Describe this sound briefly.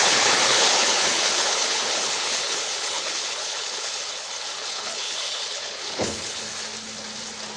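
Crushed stone pouring out of a raised dump-truck trailer bed onto a pile, a steady hiss like running water.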